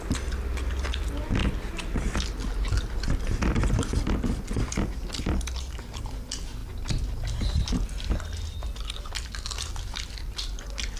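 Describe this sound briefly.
Close-up chewing and biting of two people eating mutton biryani and chicken curry.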